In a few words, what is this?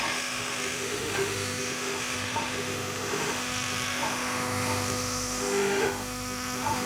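CNC router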